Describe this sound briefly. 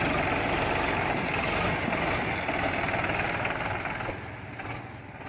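Powertrac diesel tractor engines running under load while one tractor tows another out of deep mud on a rope, with people's voices over the engines.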